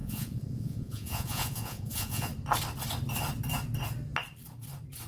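Stone pestle (ulekan) grinding and scraping red chillies, garlic and salt in a black stone mortar (cobek), in rhythmic strokes about three a second, softer near the end.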